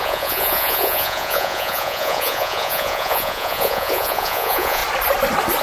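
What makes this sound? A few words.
river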